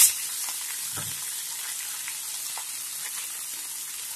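Mixed leafy greens frying in hot oil in a pan: the loud sizzle of the greens just dropped in falls off sharply in the first moment to a steady, quieter sizzle. A few faint knocks of stirring come through it.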